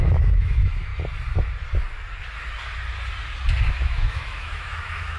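Street ambience with a steady hiss, broken by low rumbling thumps on the microphone in the first second and again about four seconds in, with a few faint ticks in between.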